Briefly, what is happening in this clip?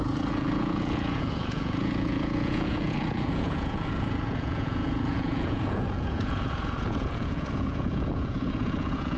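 Enduro motorcycle engine ridden off-road, the engine pitch rising and falling over and over as the throttle is opened and closed.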